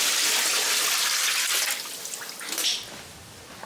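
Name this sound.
pouring water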